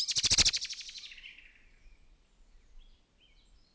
Soundscapes > Nature
Bird-Flyby XY
Subject : XY recording of a bird passing by, Taken out of a generally long recording also available here. Date YMD : 2025 04 18 13h30 Location : Gergueil France. Hardware : Zoom H5 with stock XY capsule Weather : cloudy with a bit of clear. Processing : Trimmed and Normalized in Audacity. Probably some fade in/out.